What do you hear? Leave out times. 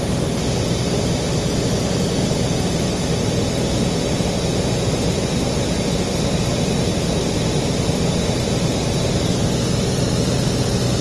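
Aircraft engine running at a steady drone, heard on board.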